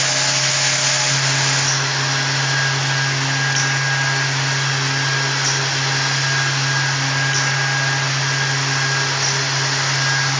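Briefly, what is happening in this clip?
Gottschild HBS 2500 automatic sanding and polishing machine working a lacquered MDF panel with its random orbital sanding head.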